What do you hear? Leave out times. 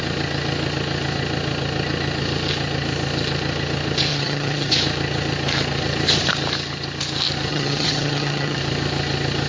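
BMW 320d E90 163 hp four-cylinder turbodiesel, rear silencer removed, started from cold.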